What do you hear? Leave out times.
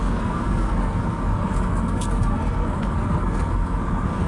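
Steady road and tyre noise from a car driving along a highway.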